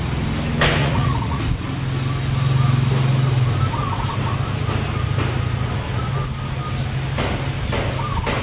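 Steady low hum of an engine running, with a short high chirp repeating about every second and a half and a few light rustling knocks, one about half a second in and several near the end.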